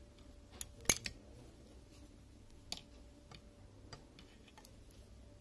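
Knitting needles clicking against each other as stitches are worked: a few sharp, separate clicks, the loudest cluster about a second in, over a faint steady hum.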